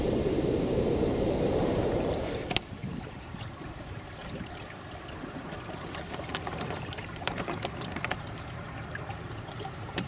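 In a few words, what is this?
water lapping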